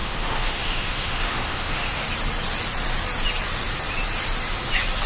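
Countryside outdoor ambience: an insect buzzing over a steady low rumble, with faint short bird chirps now and then.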